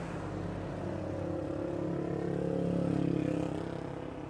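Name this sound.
vehicle engine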